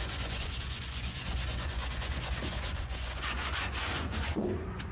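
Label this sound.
sponge scrubbing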